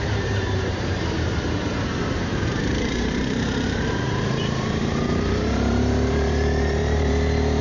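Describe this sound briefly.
Quad bike engine running under way, its pitch falling and rising again as the throttle is eased off and opened.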